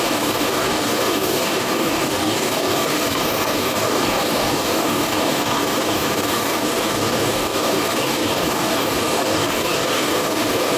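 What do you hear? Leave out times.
A steady, unchanging mechanical hum with an even rushing noise.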